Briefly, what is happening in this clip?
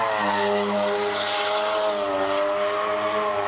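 A car engine held at high revs while the spinning rear tyres squeal and skid through donuts.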